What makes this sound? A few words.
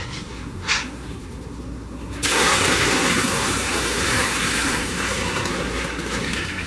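water pouring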